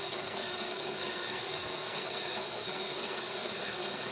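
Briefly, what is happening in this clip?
Built-in conical burr grinder of a DeLonghi La Specialista Arte espresso machine running steadily, grinding a dose of about 16 grams of coffee beans straight into the portafilter. A high steady whine sits over the grinding.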